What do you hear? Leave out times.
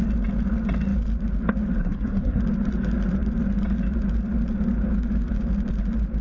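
Steady rush of wind on the microphone and the rumble of a knobby mountain-bike tyre rolling on asphalt as the bicycle rides along, with a few light clicks from bumps or rattles.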